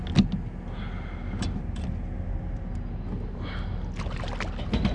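Large black drum splashing and thrashing at the surface beside a kayak as it is pulled up by the line; the splashing picks up about four seconds in. A few sharp knocks come earlier, over a steady low rumble.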